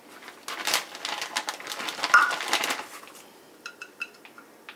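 Shredded cheese rustling and scraping as it is shaken and spread from a plastic measuring cup over a casserole in a ceramic baking dish, for about two seconds. A few light clinks of the cup on the dish follow near the end.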